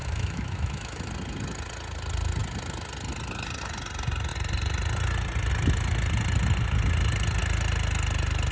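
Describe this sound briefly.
Swaraj 960 FE tractor's diesel engine running steadily under plough load, pulling a two-bottom reversible plough through hard soil in fourth gear low range at about 1200 rpm. It grows steadily louder as the tractor comes closer.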